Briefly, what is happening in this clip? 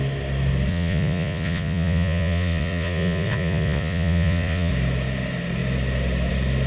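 The B-25 Mitchell bomber's twin Wright R-2600 radial engines and propellers running at high power through takeoff and climb-out, heard from inside the fuselage as a loud, steady drone.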